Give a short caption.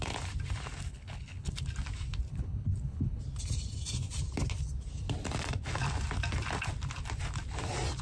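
Blocks of white chalk being crushed and crumbled by hand into a plastic bowl of glitter water: irregular dry crunches and sharp cracks over a soft gritty crumbling.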